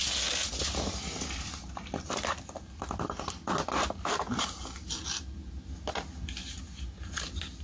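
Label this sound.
packaging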